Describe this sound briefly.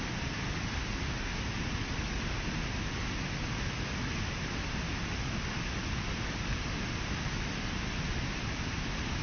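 A cascade waterfall: water rushing down over stepped rock slabs in a steady, unbroken rush.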